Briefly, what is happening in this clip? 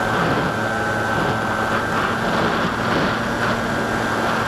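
Electric motor and pusher propeller of an AXN Floater Jet RC plane running at steady throttle in flight: a steady whine over air rushing past the onboard camera's microphone.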